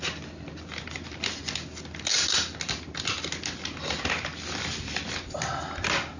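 Handling noises: rustling and crinkling with scattered clicks and knocks, loudest about two seconds in and again near the end.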